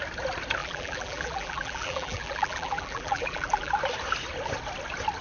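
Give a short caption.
Steady trickling of a small forest stream, with a few sharp clicks over it.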